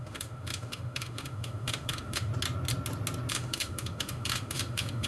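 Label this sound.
nuts and spanner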